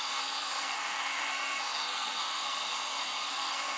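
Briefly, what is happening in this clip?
Handheld heat gun blowing steadily, with a faint high whine over the rush of air.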